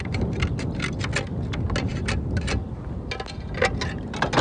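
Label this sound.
slate cutter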